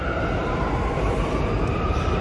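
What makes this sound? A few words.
subway train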